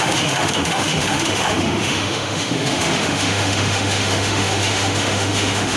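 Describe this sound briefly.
Surface-mount pick-and-place machine running.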